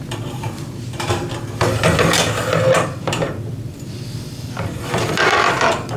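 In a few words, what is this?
shower caddy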